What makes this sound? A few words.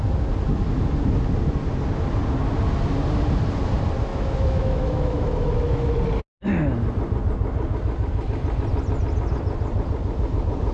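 motorcycle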